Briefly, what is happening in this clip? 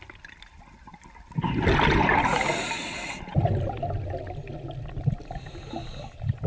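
A diver breathing through a regulator underwater.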